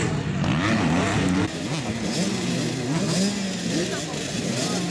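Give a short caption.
Several 65cc two-stroke minicross bikes idling and revving at the starting gate. Their engine notes rise and fall and overlap one another.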